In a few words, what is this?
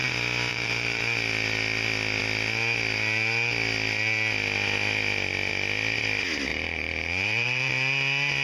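chainsaw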